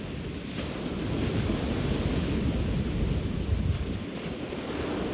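Wind buffeting the microphone as a steady low rumble, over the wash of sea waves on a shingle beach.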